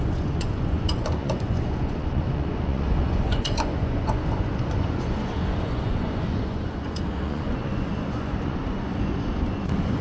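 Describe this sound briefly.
Steady low outdoor rumble like distant traffic, with scattered light metallic clicks and taps from hand tools being handled at the motorcycle's front brake caliper.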